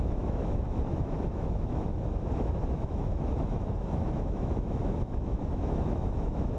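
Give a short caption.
Steady, heavy wind rush on a vehicle-mounted camera's microphone at highway speed, with road noise underneath.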